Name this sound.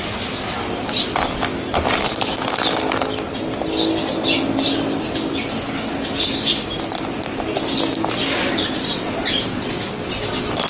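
plastic bag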